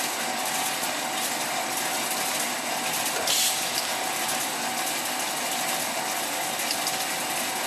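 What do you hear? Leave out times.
PVC tube extrusion line running.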